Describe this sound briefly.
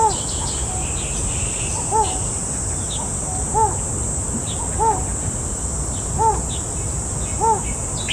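A steady high drone of insects.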